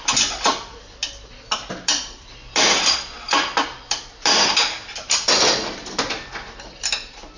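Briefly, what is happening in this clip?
Hammer striking a steel rod to drive the lower steering head bearing race out of a motorcycle's steering head. The whacks are sharp and metallic, many of them, coming in quick irregular bursts with short pauses between.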